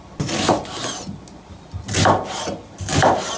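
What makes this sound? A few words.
knife chopping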